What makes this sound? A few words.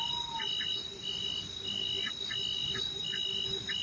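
insects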